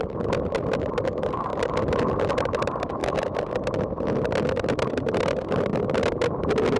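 Heavy monsoon rain with wind buffeting the microphone of a phone held out in the downpour: a loud, steady rush filled with many sharp ticks of drops striking the phone.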